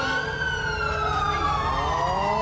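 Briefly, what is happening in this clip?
Several fire engine sirens wailing at once, their rising and falling pitches overlapping.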